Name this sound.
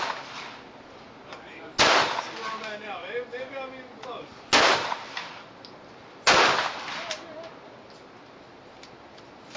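gunshot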